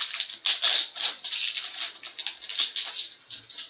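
The foil wrapper of an SP Authentic hockey card pack crinkling and tearing as it is opened by hand: a dense run of faint crackles that dies away near the end, once the cards are out.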